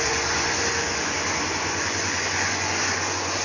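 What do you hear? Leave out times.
EMD WDP4 diesel-electric locomotive's two-stroke 16-cylinder engine working hard under acceleration as the passenger train passes, its low engine note fading as the coaches roll by and away.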